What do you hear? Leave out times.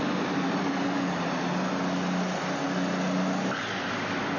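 Super stock pulling tractor engine running at full power and high, steady revs while pulling the sled.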